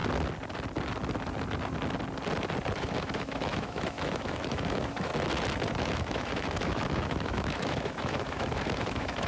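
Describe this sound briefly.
Heavy wind buffeting the microphone while riding a Lifan Lycan V16 fuel-injected V-twin cruiser motorcycle at road speed, with a steady engine note underneath.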